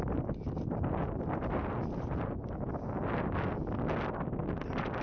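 Loud, gusting wind buffeting the microphone, a continuous rush that flutters up and down without a break.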